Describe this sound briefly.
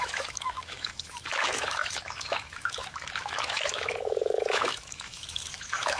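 Water splashing, sloshing and gurgling in irregular surges as an otter swims and hunts in shallow water.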